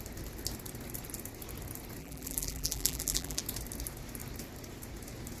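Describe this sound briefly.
Light rain in a thunderstorm: scattered raindrops ticking close by, irregular and faint, over a low rumble.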